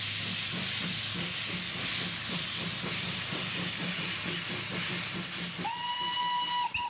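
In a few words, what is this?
steam locomotive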